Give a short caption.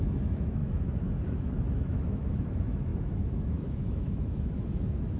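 Loud, steady low rumble of wind and road noise inside a box-body Chevrolet Caprice cruising at highway speed.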